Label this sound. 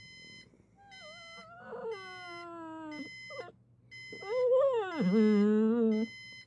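alarm clock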